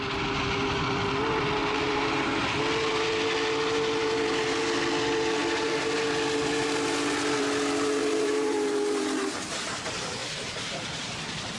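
Union Pacific steam locomotive's whistle blowing one long blast of several tones sounding together as a chord, stepping up slightly in pitch twice in the first few seconds and cutting off about nine and a half seconds in. Underneath and after it, the passing train gives a steady noisy rumble and hiss.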